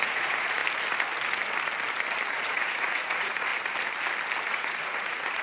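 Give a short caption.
A cobla band's short closing chord.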